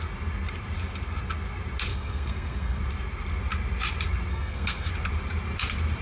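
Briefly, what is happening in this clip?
Hard plastic clicks and taps from a dashboard camera's body, battery and battery cover being handled. There are several sharp single clicks at irregular intervals over a steady low hum.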